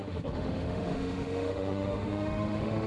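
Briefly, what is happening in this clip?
Yamaha MT-09's inline three-cylinder engine running under light load on the move, its pitch climbing slowly with a few brief drops, over steady wind rush on the microphone.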